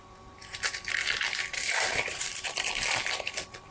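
Foil trading-card pack wrapper being handled and crinkled: a dense run of crackles starting about a second in and stopping just before the end.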